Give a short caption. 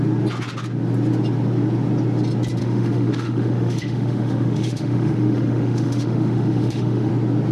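A steady low mechanical hum runs throughout, with scattered light clicks and taps of hand tools on the steel linear rail and frame as its screws are turned in.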